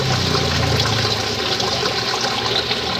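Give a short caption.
Steady trickling and splashing water at the surface of a koi fry pond, where the fry churn around a block of frozen daphnia.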